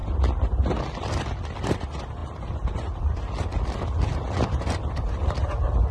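Wind buffeting the microphone over a low, steady road rumble from a car moving at highway speed, with irregular gusty thumps.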